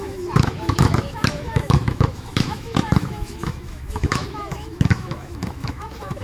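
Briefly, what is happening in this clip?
Volleyballs being spiked and bouncing on a hard dirt court.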